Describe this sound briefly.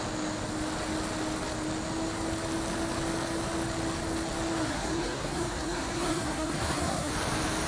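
Radio-controlled model airplane's motor and propeller heard from on board in flight: a steady droning whine over rushing wind noise.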